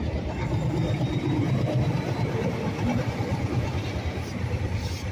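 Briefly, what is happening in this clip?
WNYP freight train's diesel locomotive air horn sounding two long blasts, a chord of several notes, as it approaches a grade crossing.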